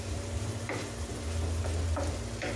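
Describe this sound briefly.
A wooden spatula scrapes and knocks against a flat tawa as chicken liver masala is stirred and fried, with a light sizzle. Sharp taps come irregularly, about nine in all. The liver is at the bhuna stage, being fried until the raw taste of the spices is gone.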